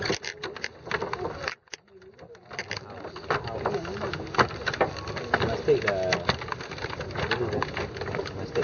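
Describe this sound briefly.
Footsteps on a bamboo-pole footbridge: the bamboo knocks and clicks underfoot, with indistinct voices around.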